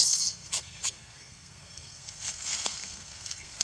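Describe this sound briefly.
Dry fallen leaves crackling and rustling as a baby macaque moves about in them.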